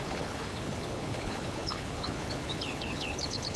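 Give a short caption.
Small birds chirping in short, quick trilled series over a faint steady background hiss.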